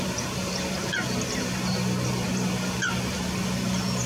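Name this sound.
bird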